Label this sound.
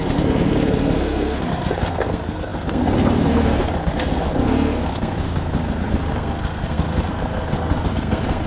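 dirt bike engine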